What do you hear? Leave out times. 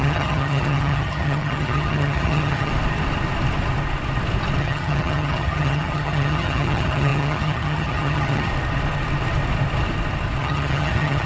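Steady running noise of a motor vehicle: an unbroken low rumble with faint, steady higher tones that does not change.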